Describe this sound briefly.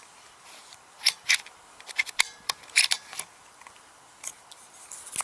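Air rifle being handled, most likely cocked and reloaded after a shot.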